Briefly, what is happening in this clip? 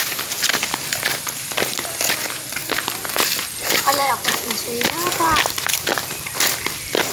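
Footsteps of a person walking over grass and a dirt path, a series of short, irregular steps.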